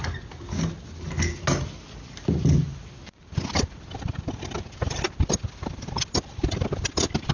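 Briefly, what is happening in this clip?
Irregular knocks and clicks as wooden boards and bar clamps are handled on a metal bench.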